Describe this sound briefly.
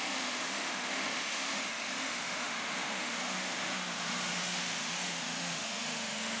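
Modified pulling tractor's engines running flat out under load as it drags the sled, the pitch sagging slowly as it bogs down.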